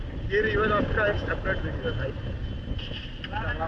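Mostly speech: people talking in short bursts over a steady low rumble of wind on the microphone.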